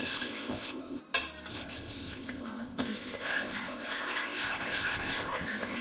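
A spoon stirring a thick sugar, evaporated-milk and corn-syrup candy mixture in a stainless steel saucepan, scraping and clinking against the pot, with two sharp knocks about half a second and a second in.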